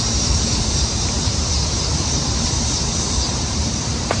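Steady low outdoor rumble with a faint high hiss and no voices, and one brief click near the end.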